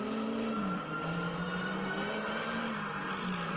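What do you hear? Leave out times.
Off-road race Jeep Cherokee's engine revving up and down again and again as it drives through mud and over rough ground.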